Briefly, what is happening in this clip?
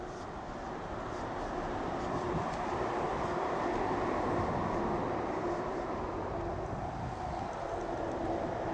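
A train passing close by.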